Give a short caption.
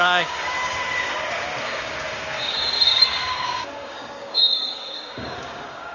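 Indoor volleyball rally in a gymnasium: the ball being struck and hitting the floor, among players calling out and spectators talking, all echoing in the large hall.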